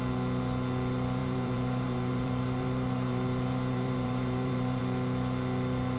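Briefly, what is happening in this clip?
Self-launching glider's engine and propeller running at steady full takeoff power, one constant droning note.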